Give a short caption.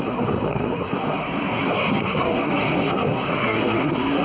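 Pontoon boat under way: its motor runs with a steady hum under a constant rush of wind and water, with wind buffeting the microphone.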